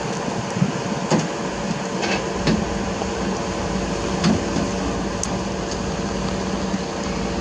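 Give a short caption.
Diesel track machinery idling with a steady hum, with a few light clicks and taps scattered through it.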